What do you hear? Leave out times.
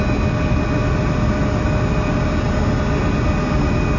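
Helicopter in flight, heard from inside the cabin: a loud, steady drone of engine and rotor, with a constant high whine above it.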